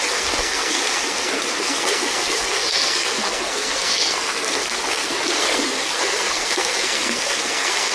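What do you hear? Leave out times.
Steady rush of a fast-flowing river running over its bed.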